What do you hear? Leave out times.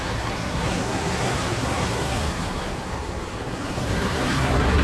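Wind rushing over the microphone with lapping water beneath, a steady noisy rush that fades in and grows gradually louder.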